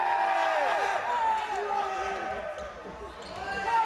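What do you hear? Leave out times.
Overlapping shouts and calls from players and spectators, with the thuds of a futsal ball being kicked and bouncing on a sports-hall floor, echoing in the hall.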